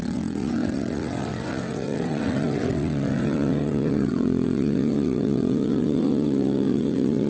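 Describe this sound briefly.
Small motorcycle engine revving hard under load as the bike is ridden and pushed through deep mud.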